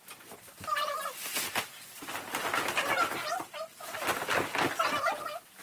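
Sped-up audio of children's voices raised to a squeaky, chipmunk-like pitch, with quick bursts of rustling bedding as a fitted sheet is thrown over and pulled onto a mattress.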